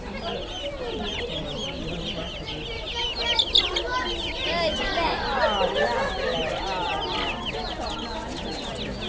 The Lambing Shed, Amners Farm, Burghfield, UK - One of the boys who works on the farm getting into the pen to begin handing out the chicks
One of the boys who works on the farm got into the pen and started handing out the chicks. This is a nice opportunity to hear how the public interact with baby farm animals and I love the tenderness and excitement of the parents and children who have come here to meet the animals.
Reading, UK, 6 May